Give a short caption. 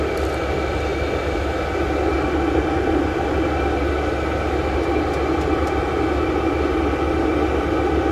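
VEVOR 8 kW 12 V diesel air heater running steadily: its blower fan and burner give an even, unchanging whir with a low hum and a few faint steady high tones.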